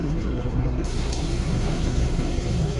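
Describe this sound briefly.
Inside the cabin of a 1998 MAN NL223 city bus: the MAN D0826 six-cylinder diesel running with a steady low hum.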